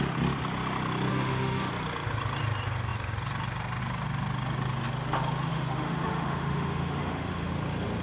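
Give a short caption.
Small side-by-side utility vehicle's engine running as it is driven, heard in several short clips cut together.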